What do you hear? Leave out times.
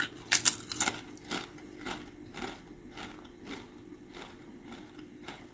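Someone biting into something crunchy close to the microphone.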